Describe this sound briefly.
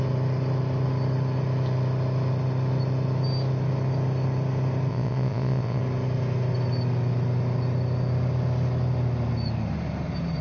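Diesel engines of a Cat D6H dozer and a Terex TS-14 scraper running hard under load while the scraper bowl is push-loaded: a loud, steady, deep drone.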